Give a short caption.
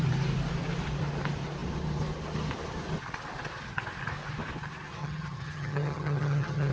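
Small motor scooter engine: a few clicks and knocks.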